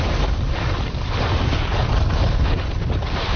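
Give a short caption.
Wind buffeting the microphone as a constant low rumble, under recurring swells of hiss from skis carving short turns through soft snow.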